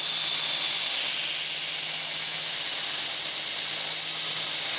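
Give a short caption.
Belt grinder running with a mild-steel trowel blade pressed against the moving belt, a steady loud hiss.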